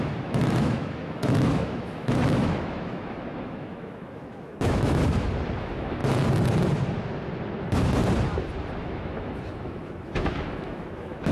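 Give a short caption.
Aerial firework shells bursting in quick succession, each a sharp bang trailing off.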